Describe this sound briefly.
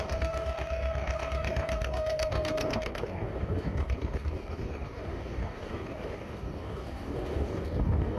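A John Deere D's two-cylinder engine running under heavy load with rapid, even popping as it drags a tractor-pull weight sled.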